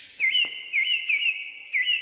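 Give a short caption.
Small birds chirping, a short rising chirp repeated several times.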